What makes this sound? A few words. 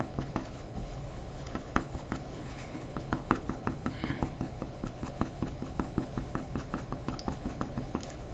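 pen on paper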